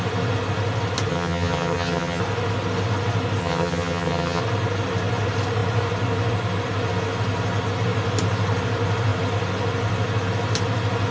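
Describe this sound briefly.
Steady low machine hum.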